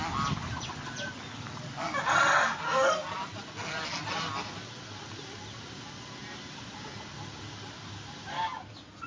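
Farmyard poultry calling. Domestic geese honk at the start, a rooster crows loudly about two seconds in, and shorter fowl calls come near the end.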